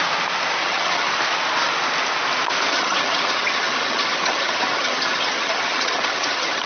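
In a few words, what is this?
dripping liquid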